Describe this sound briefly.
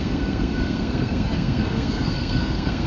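Freight train tank cars rolling past on the rails: a steady rumble of wheels on track.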